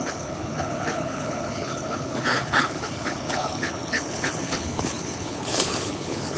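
Farmyard poultry calling off and on, faint, with a single sharp click about six seconds in.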